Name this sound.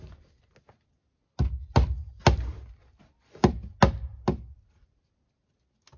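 wood knocking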